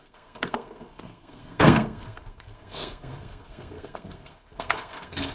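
Handling and rummaging noises: a string of knocks and clatters, a heavier thump about two seconds in, and scraping swishes.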